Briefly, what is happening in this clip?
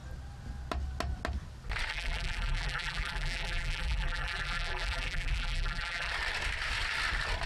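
Snail shells clattering and grinding together in a metal bowl of water as hands scrub and stir them, with water sloshing. A few sharp clicks come first.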